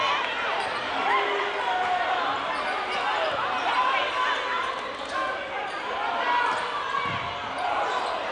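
Basketball game sound in a crowded gym: many spectators' voices in a steady murmur, with a basketball being dribbled on the hardwood court, all echoing in the hall.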